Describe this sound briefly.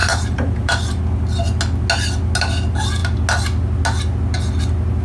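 Metal spoon scraping and clinking against a white bowl as salad is spooned out onto a plate. The clinks are scattered.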